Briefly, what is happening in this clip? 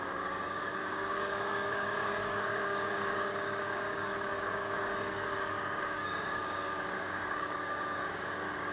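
Aerocruiser SA-1100 hovercraft running steadily under way.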